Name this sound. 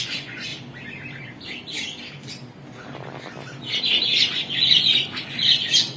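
budgerigar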